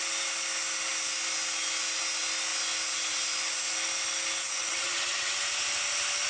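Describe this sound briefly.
A few light clicks.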